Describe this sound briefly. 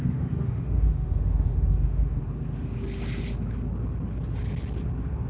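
Interior running sound of a Mitsubishi Fuso QKG-MP38FK city bus, its six-cylinder diesel engine and drivetrain giving a steady rumble with a low engine tone as it drives along.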